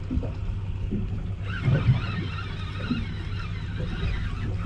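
A boat's outboard motor idling steadily, with a couple of low thumps about two seconds in.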